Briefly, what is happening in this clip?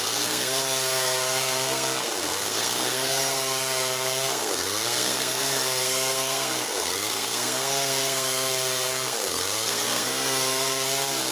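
Stihl MS 381 two-stroke chainsaw ripping lengthwise through a meranti log at full throttle under load.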